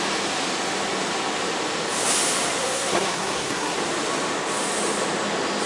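Keihan 2600-series electric train standing at the platform, its equipment giving a steady noisy hum. Two short hissing bursts come about two and four and a half seconds in.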